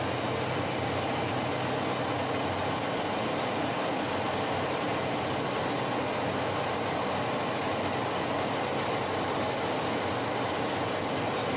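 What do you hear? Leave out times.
Jet engines and rushing air heard from inside a Su-27's cockpit in formation flight: a loud, steady hiss with a low hum underneath.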